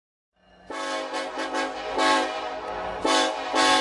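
Locomotive air horn sounding one continuous blast that swells louder three times.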